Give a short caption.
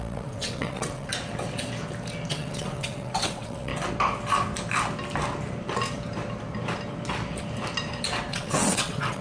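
Close-up eating sounds: chewing and mouth noises from two people eating tteokbokki and cold noodles, with chopsticks clicking against the bowls in many short, scattered sounds. A faint steady hum runs underneath.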